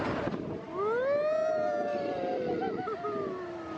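A roller-coaster rider's long scream on Expedition Everest: it rises in pitch about a second in, then slowly falls away, over a steady rushing noise from the moving ride.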